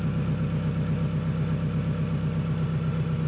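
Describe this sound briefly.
Toyota 2AZ-FE 2.4-litre 16-valve inline-four engine idling steadily, at an even pitch and level.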